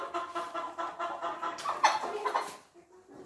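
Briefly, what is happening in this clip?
Chickens clucking and cackling in a rapid, continuous run of calls.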